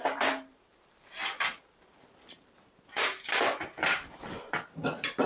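Metal baking sheet and cookie scoop clattering against the counters as they are handled and set down: a series of sharp knocks and clanks with brief metallic ringing, busiest in the second half.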